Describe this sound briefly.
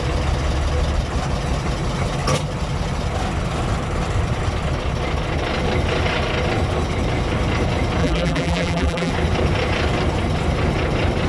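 Engine of an M35 2½-ton military cargo truck running steadily, heard from inside the cab.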